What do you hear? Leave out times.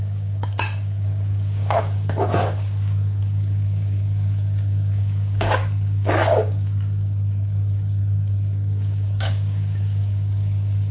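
Metal spoon and knife knocking and scraping against a ceramic plate and a cooking pan, about ten scattered clinks with a few longer scrapes.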